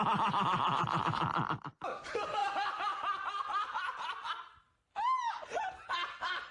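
Men laughing hard, a fast run of "ha ha" laughs. About one and a half seconds in, after a short break, another man's laughter takes over, with higher-pitched laughs near the end.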